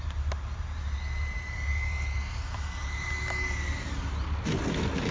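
Electric ducted fan of a Sebart Mini MB-339 RC jet giving a faint, steady high whine, throttled back on landing, over a low rumble of wind on the microphone. Near the end comes a sudden burst of rustling and clicking.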